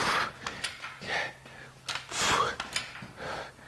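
A man breathing hard from exertion, with forceful exhales: a loud one at the start and two fainter ones about a second apart.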